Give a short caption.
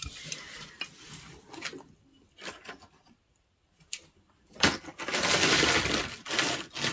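Small metal jewellery pieces clicking and tapping as they are handled.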